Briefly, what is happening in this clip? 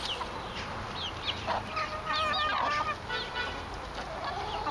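A flock of hens clucking and calling to each other as they peck and feed.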